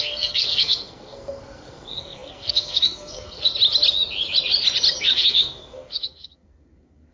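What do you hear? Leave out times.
Small birds chirping and twittering in two long bursts of rapid, high chirps with a short lull between them.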